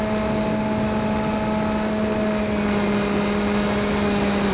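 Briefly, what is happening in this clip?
Motor and propeller of a radio-controlled FPV model plane droning steadily, heard from its onboard camera with wind rush.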